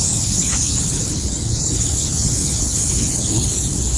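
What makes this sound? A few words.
aerosol spray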